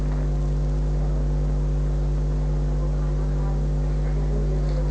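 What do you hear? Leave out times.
Steady electrical mains hum: a low buzz with several steady overtones and a light hiss, unchanging throughout. A few faint small ticks, such as wire being handled, sit under it.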